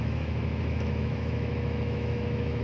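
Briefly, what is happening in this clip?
Diesel engine of a ship-mounted Komatsu excavator running steadily as it works a clamshell grab discharging bulk cargo, a deep even rumble.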